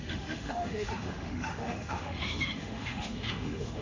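A dog giving several short, high-pitched calls over a steady murmur of background chatter.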